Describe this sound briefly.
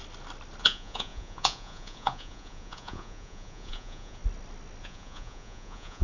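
Irregular clicks and light knocks of hard plastic as an ignition coil pack and its connector are handled and fitted into a 1.8T engine.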